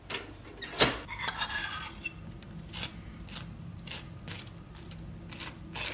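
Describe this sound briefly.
Table knife scraping peanut butter out of a ceramic bowl.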